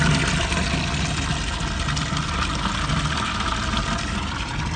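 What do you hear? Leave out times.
Pond water from the return pipe pouring and splashing into a DIY koi pond filter bin lined with filter floss.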